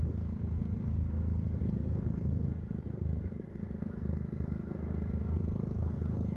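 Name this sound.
vehicle engine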